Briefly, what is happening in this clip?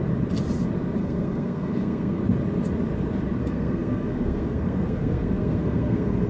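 Steady low road and engine rumble of a car being driven, heard from inside the cabin. A few brief sharp noises cut through it.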